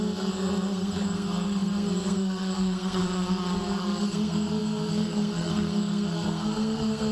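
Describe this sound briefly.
X650 V8 octocopter's electric motors and propellers, heard from the camera mounted on the craft.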